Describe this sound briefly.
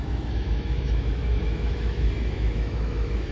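Multi-chime freight locomotive horn sounding three long blasts, the last the longest, over a steady low rumble.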